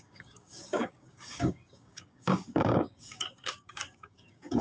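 Metal tools clinking and knocking: a tube-type spark plug socket turned with a screwdriver through its handle hole, fitting a new spark plug into a Yamaha Mio Sporty scooter's engine. Irregular short clinks, with a few louder knocks around the middle and near the end.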